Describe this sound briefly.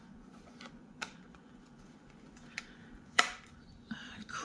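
A few scattered sharp clicks and taps of a hard plastic drive adapter tray and SSD being handled.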